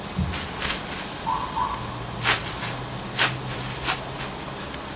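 Plastic cling film crinkling in a few short, scattered crackles as hands press and smooth it down over a cake in a glass bowl.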